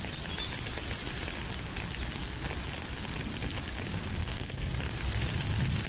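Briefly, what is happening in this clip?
Steady rain: an even hiss dotted with the crackle of single drops striking.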